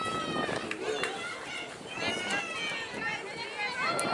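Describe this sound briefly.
Many voices from softball players and spectators shouting and cheering over one another, with several long held yells.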